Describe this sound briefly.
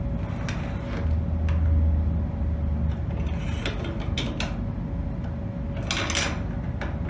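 Plastic Lego bricks being handled and pressed together: scattered small clicks and rattles.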